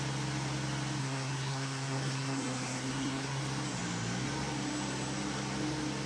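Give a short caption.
Remote-controlled demolition robot running with a steady drone from its power pack and hydraulics.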